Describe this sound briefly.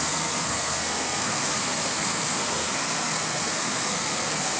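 Whitewater of a river in flood, swollen by rain and snowmelt: a steady, loud rush of rapids and a standing wave. A low hum comes and goes underneath.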